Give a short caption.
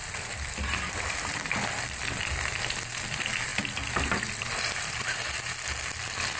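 Eggplant omelettes (tortang talong) frying in shallow oil in a nonstick pan: a steady sizzle with a few sharp crackles now and then.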